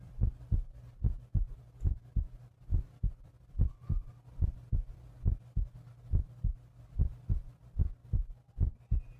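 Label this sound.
heartbeat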